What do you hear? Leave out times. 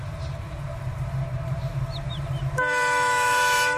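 Diesel locomotive air horn sounding two blasts over a steady low rumble.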